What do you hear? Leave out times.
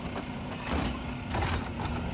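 Volvo-cab automated side-loader garbage truck at work: the engine hum rises and falls with a hydraulic whine as the arm lifts a trash cart and tips it into the hopper, with several loud bangs of the cart being shaken out and set back down.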